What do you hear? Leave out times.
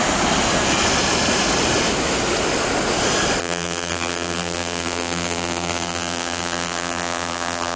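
Floodwater rushing and churning over a submerged path, a loud, steady rush of water.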